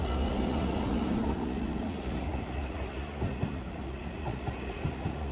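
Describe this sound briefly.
DB Cargo Class 66 diesel locomotive.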